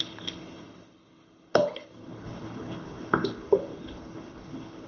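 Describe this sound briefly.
Silicone whisk beating eggs and sugar in a glass bowl over a pan of warm water: faint squishy stirring with scattered light ticks against the glass.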